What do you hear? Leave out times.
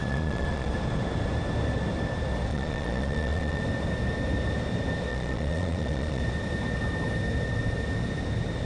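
A loud, steady rush of blowing air with a constant high whine over it and a deep rumble beneath, like a jet engine blast.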